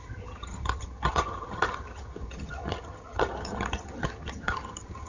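Close-up eating with a metal spoon from a plastic tub: chewing and scraping, broken by a series of sharp clicks and crunches, the loudest a little under three and a half seconds in.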